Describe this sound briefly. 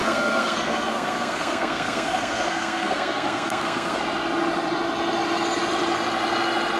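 Large radio-controlled scale model Mil Mi-8 helicopter in flight.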